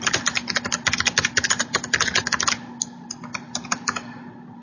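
Typing on a computer keyboard: a quick run of keystrokes for about two and a half seconds, then a few scattered presses that stop about four seconds in.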